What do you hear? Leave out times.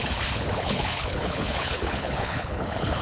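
Marsh water splashing and sloshing around a person's waders as they wade through knee-deep water, a surge of splashing with each stride.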